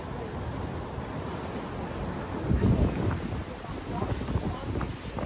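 Wind buffeting the microphone over the sound of surf breaking against jetty rocks, with a strong gust about halfway through.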